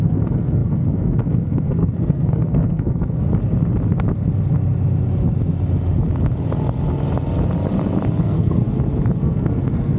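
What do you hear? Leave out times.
Motorcycle riding at speed: the engine runs under heavy wind rush on the microphone, and its note rises and falls faintly a few times.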